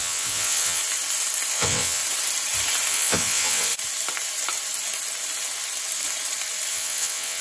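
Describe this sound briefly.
Steak sizzling in butter in a nonstick frying pan, with a metal spatula scraping and knocking against the pan as the steak is pressed and moved.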